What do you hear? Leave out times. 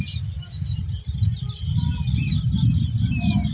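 Outdoor ambience.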